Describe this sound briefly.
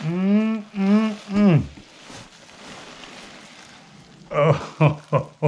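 A man's wordless vocalising: a couple of drawn-out hooting 'ooh' notes, a run of about eight short hummed notes.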